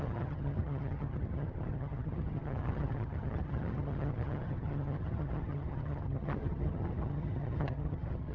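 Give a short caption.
Wind buffeting the microphone of a camera on a moving motorcycle, a steady low rush mixed with the motorcycle's engine and road noise.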